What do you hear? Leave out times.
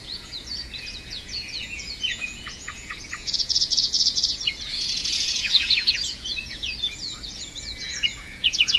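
Several songbirds singing and chirping.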